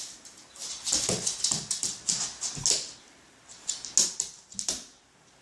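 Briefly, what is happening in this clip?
A dog scrambling after a laser dot on a hardwood floor: flurries of claws scrabbling, skidding and clicking on the wood as it pounces, with short lulls between rushes.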